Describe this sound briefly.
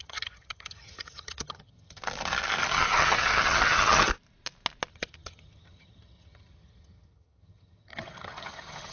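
A car tyre rolling over and crushing a series of objects, heard as separate bursts of crackling, popping and cracking. Plastic bags of coloured liquid crackle and pop.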